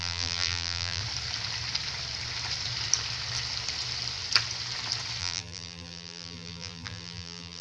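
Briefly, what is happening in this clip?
Pork and garlic frying in a wok, a steady sizzle with occasional sharp clicks of a utensil against the pan.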